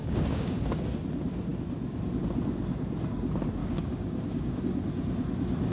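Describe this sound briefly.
City bus heard from inside, its diesel engine and drivetrain running with a steady drone and rattle.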